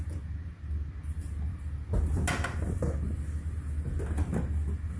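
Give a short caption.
Scattered knocks, clicks and rustles of hands working with tape and cable in a small closet, over a steady low hum.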